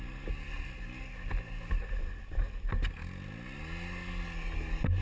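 Side-by-side UTV engine revving up and down repeatedly while being pulled out of deep snow on a tow strap, with one long rise held near the end. A single sharp knock comes about four and a half seconds in and is the loudest sound.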